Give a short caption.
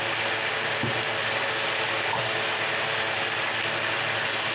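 Cut green beans, potatoes, onion and tomato frying in oil in a kadhai, a steady sizzle.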